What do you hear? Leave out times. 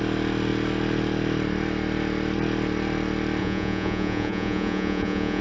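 Backhoe's engine running steadily as it powers the hydraulic boom and bucket digging into rocky dirt.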